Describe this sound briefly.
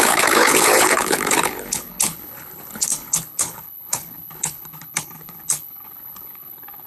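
Beyblade Burst spinning tops, Shelter Regulus and Xeno Xcalibur, battling in a plastic stadium.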